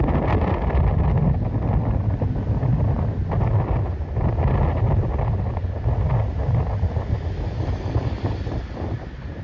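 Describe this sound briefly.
Busy city street traffic passing, with wind buffeting the microphone.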